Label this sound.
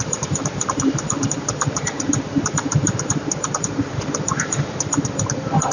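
computer mouse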